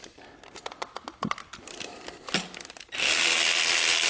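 Light clicks and knocks of tools being handled, then about three seconds in a cordless electric ratchet runs steadily for about two and a half seconds, undoing a bolt, and stops sharply.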